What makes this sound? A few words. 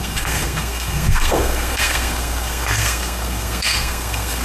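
adjustment knob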